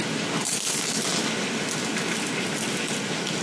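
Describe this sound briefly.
Crunching bites and chewing of a crisp fried pork egg roll close to the microphone: a few sharp crunches.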